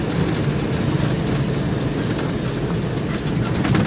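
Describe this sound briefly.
Steady engine and road noise heard from inside a moving vehicle, a low hum that holds even, with a few faint clicks and rattles.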